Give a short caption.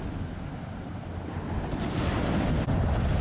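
Ocean surf breaking and washing up the sand, with wind buffeting the microphone.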